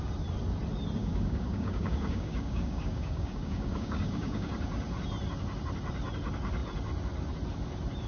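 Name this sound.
dog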